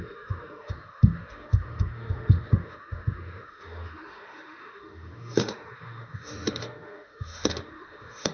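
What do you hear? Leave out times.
Kinetic sand being pressed flat with a stamp, a quick run of dull thuds.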